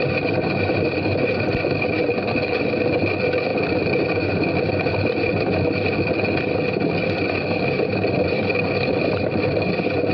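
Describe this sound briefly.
Steady rattling and scraping noise of a bicycle ridden over a muddy grass course, picked up by a camera mounted on the bike or rider.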